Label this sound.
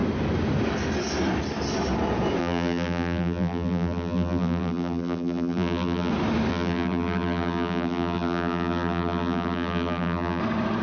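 train horn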